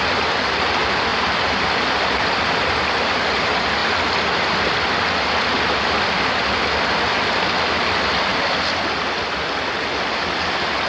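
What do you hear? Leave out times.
Shallow rocky stream running steadily, a constant rush of water over stones.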